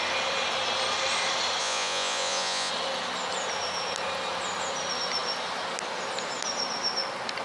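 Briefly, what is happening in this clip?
Outdoor town-park ambience: a steady hum of distant traffic with small birds chirping again and again over it, and scattered sharp clicks.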